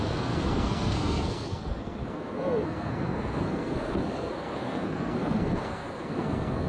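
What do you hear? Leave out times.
Whitewater rapid rushing and churning around a kayak as it paddles down through breaking waves. Water crashes over the bow and splashes the microphone, which picks up buffeting.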